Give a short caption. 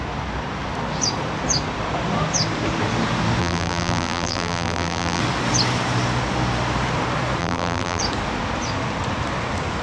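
Steady hum of city traffic.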